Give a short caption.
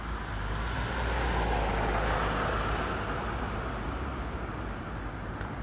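Road traffic.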